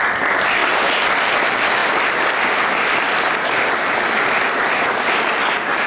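Audience applauding, starting abruptly right after the speech ends and easing off slightly near the end.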